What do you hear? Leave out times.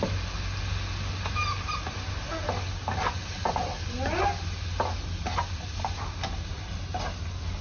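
Shrimp and diced carrot sizzling in a nonstick wok on a portable gas burner, with a steady hiss. A wooden spatula scrapes and taps against the pan in bursts as the food is stirred.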